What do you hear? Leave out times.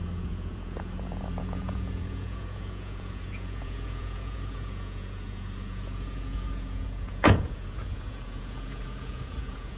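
2002 Ford Thunderbird's 3.9-litre V8 idling steadily.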